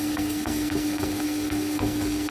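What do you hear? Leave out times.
Shrimp frying in oil, sizzling steadily, with a constant hum beneath.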